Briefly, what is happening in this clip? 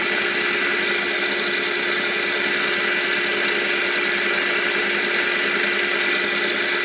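Home-built belt-driven metal lathe running steadily with a constant whine while its cutter takes a fairly heavy cut in cast aluminium.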